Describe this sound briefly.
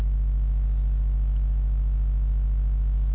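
Steady electrical mains hum, a low buzz with nothing else over it.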